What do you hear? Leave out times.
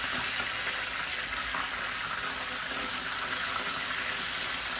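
Chicken leg quarters sizzling steadily as they shallow-fry in hot oil in an electric skillet, being browned to a golden colour.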